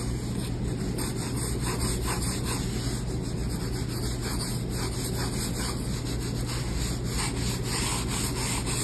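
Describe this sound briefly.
Mechanical pencil lead dragged across paper in quick, repeated sketching strokes, mostly with the side of the lead, giving a dry scratching rub.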